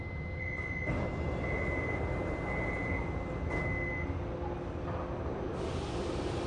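Metro train doors sliding open at a station with their warning chime: four high-pitched beeps at one pitch over a faint steady tone, with a knock as the doors start to move and another near the last beep. A short hiss follows near the end, over the low hum of the stopped train.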